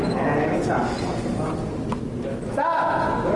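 Voices in a hall: indistinct talking with a couple of sharp knocks, then a loud voice about two and a half seconds in.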